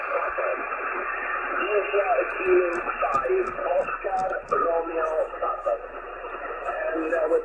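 Amateur radio voice received on 40 metres (7.177 MHz single sideband) through the Yaesu FT-710 transceiver's speaker: a station talking in thin, band-limited audio over a steady hiss of band noise.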